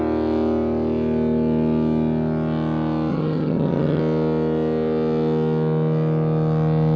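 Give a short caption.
Great Lakes freighter's air horn, the James R. Barker's, sounding one long blast made of several notes at once.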